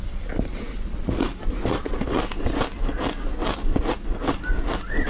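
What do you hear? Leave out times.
Dense reshaped ice dusted with milk powder being bitten and chewed.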